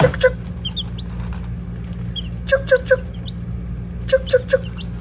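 A person clucking "chuk, chuk, chuk" in quick groups of three, three times, calling baby chicks to food held in the hand as recall training. Short, high, rising chick peeps come between the calls.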